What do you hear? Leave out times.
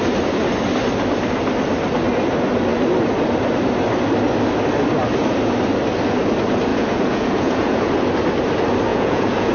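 Double-stack intermodal freight train's well cars rolling past, a steady, even noise of steel wheels running on the rails.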